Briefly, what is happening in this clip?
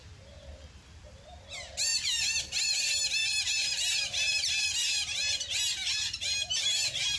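Parakeets calling.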